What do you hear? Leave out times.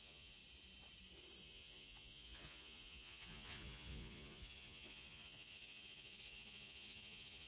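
Cicadas singing.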